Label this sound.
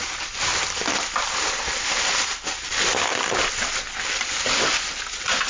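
bubble wrap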